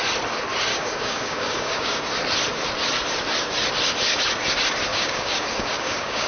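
Handheld whiteboard eraser rubbing across a whiteboard in quick, repeated back-and-forth strokes, a dry rasping swish about three times a second.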